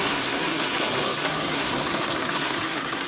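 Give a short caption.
Fortuner R175 single-cylinder diesel engine running steadily while belt-driving a generator.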